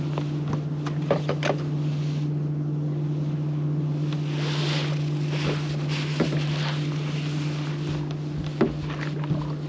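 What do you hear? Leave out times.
A bass being fought at the side of a bass boat: a few sharp knocks on the boat's deck.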